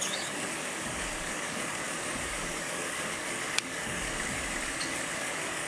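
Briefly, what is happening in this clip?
Rattlesnake rattling.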